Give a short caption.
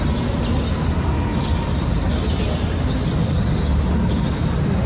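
Small birds chirping repeatedly in short high calls over a steady low background rumble.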